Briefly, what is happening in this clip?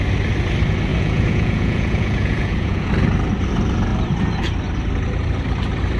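Swaraj tractor diesel engines running under load, pulling sand-loaded trailers through wet sand.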